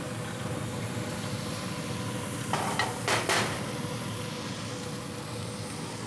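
Half-pound burger patties searing on very hot pellet-grill grill grates: a steady sizzle, with a few sharp clinks a little past halfway.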